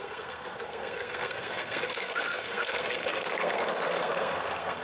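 Battery-powered G-scale model steam locomotive's electric motor whirring as it runs on the garden track, with a few sharp clicks and knocks about two to three and a half seconds in.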